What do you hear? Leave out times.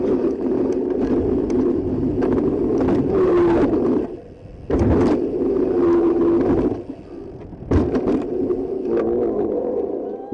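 Loud rushing wind noise and rattle from a camera riding on a mountain bike during a fast descent on paved streets.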